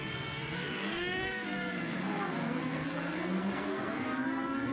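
A grid of racing motorcycles revving and pulling away from a standing race start. Several engines are heard at once, rising and falling in pitch as the riders open the throttles and change up.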